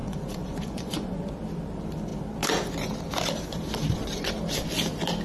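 Cardboard smartwatch box being handled and opened, its inner tray sliding out of the printed sleeve: soft scraping and rustling of card, with a sharp click about two seconds in and a few lighter clicks after.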